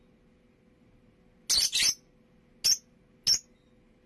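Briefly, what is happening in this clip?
Lovebirds (Agapornis) calling in sharp, high-pitched chirps.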